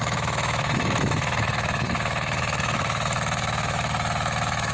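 Motor Sich walk-behind tractor (motoblock) engine running steadily as it pulls a harrow through ploughed soil.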